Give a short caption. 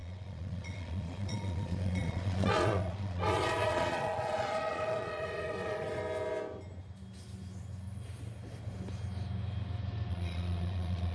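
Diesel freight locomotive air horn sounding for the crossing: the tail of a long blast, a short blast.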